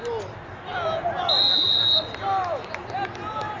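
A referee's whistle blown once: a single steady, shrill blast lasting under a second, about one and a half seconds in, over spectators shouting.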